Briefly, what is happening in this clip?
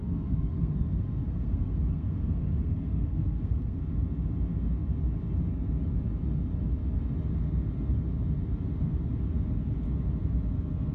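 Boeing 737-800's CFM56-7B turbofans at takeoff thrust, heard from the cabin beside the wing: a loud, steady rumble with the buzzsaw drone of the fans' many steady tones, as the jet runs down the runway and lifts off.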